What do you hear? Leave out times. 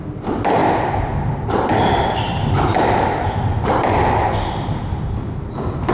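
Squash rally.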